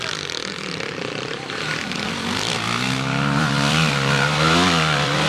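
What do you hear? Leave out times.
Enduro motorcycle engine revving hard under load as the bike climbs a steep muddy slope, its pitch rising and falling with the throttle.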